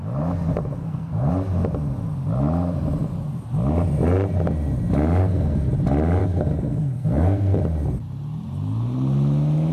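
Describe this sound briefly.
BMW X6 M60i's 4.4-litre twin-turbo V8 revved hard again and again through a custom stainless-steel valved exhaust, a quick run of about ten blips.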